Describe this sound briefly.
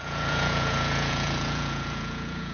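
Small gasoline engine of a walk-behind drum-type core aerator running under load as its rolling tines punch the lawn, with a steady high whine over the engine hum.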